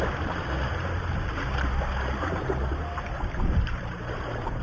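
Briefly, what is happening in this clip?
Wind buffeting the microphone in uneven gusts over water washing against the rocks of a sea breakwater.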